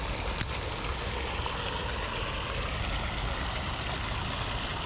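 Steady outdoor noise: wind rumbling on the microphone over the hiss of the pond's fountain aerator, with one sharp click about half a second in as the spinning reel is worked.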